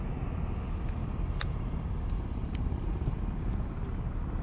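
A golf club striking a golf ball on a short approach chip: one sharp click about one and a half seconds in, over a steady low rumble.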